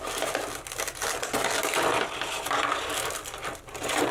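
Clear plastic blister packaging from a figure box crackling and crinkling as it is handled and lifted, a dense run of small sharp clicks and rustles with a louder crackle near the end.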